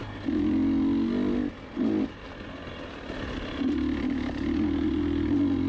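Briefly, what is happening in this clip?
GasGas EC300 300 cc two-stroke dirt bike engine running under the rider, revving up and falling back as the throttle is opened and rolled off over rough singletrack. It is loud for long stretches.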